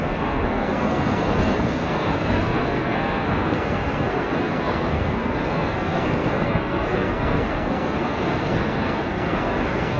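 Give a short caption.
Whitewater rapids rushing steadily, a continuous loud wash of churning river water, with low rumbling gusts on the microphone.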